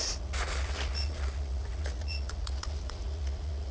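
Store background noise: a steady low hum with faint short beeps now and then, a couple of soft rustles early on, and a quick run of light clicks about two and a half seconds in.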